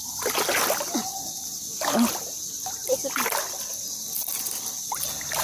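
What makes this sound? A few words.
water splashing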